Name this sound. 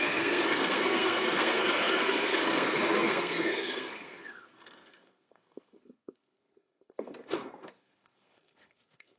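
food processor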